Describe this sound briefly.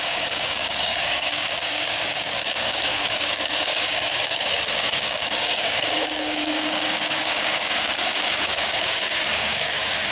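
KATO E231 series N-gauge model electric train running along sectional track, a steady rolling rattle with rapid clicks of the wheels over the rail joints.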